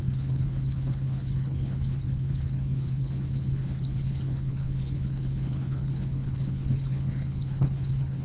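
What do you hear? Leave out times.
Outdoor ambience: a steady low hum.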